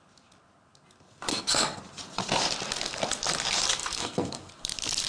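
Foil-wrapped trading card packs crinkling and rustling as they are pulled from a Panini Prizm cardboard hobby box. The sound begins about one and a half seconds in, after near silence.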